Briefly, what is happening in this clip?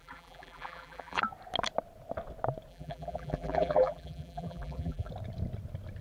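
Sea water gurgling and sloshing around a camera that dips from the surface to underwater, with a low rumble and scattered sharp clicks and knocks.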